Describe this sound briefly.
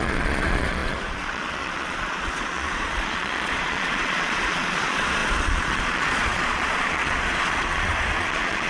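Whitewater rapids rushing steadily around a kayak, with water splashing over the bow and wind buffeting the microphone in uneven low rumbles.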